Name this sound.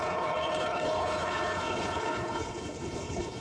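train horn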